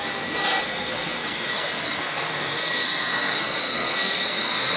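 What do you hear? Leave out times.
Radio-controlled Volvo A40FS model dump truck running: a steady high-pitched whine over a hiss.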